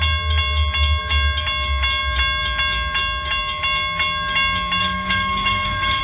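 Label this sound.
crossing bell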